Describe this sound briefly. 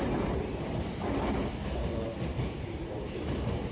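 Meitetsu 3500 series and 3300 series electric train pulling away: wheels clacking over rail joints as the last cars pass.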